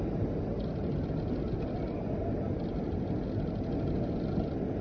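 Water in a wave pool rushing and churning as artificial waves roll through and break, a steady low rumble.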